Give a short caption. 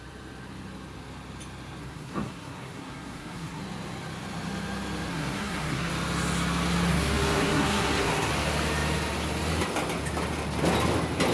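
Heavy trucks driving past close by in turn: diesel engines running and big tyres rolling.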